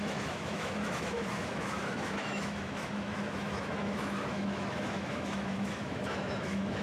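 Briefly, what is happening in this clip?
Freight train of covered hopper cars rolling past close by: a steady rumble of steel wheels on rail, with clicks as the wheels cross rail joints.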